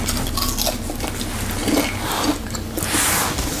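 A person biting into and chewing a strip of crisp maple candied bacon, with scattered small clicks.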